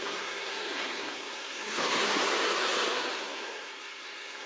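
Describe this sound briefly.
Ocean waves washing in, faint and fading out.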